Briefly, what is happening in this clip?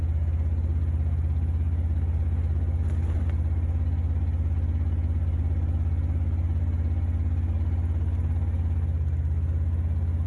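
Inside a 1972 Buick GS 455 convertible cruising at a steady speed: the 455 V8 and road noise make a steady low drone.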